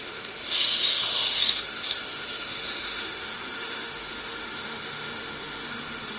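Handling noise: a brief rustle about a second in and a small click soon after, over a steady background hiss.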